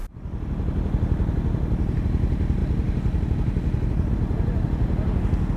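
Yamaha motorcycle engine running with a steady low rumble, heard from a helmet-mounted camera on the bike. It begins abruptly just after the start.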